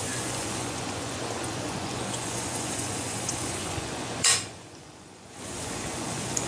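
Pakora batter deep-frying in hot oil: a steady sizzle with small scattered pops. A single sharp click comes about four seconds in, and the sizzle drops away for about a second after it.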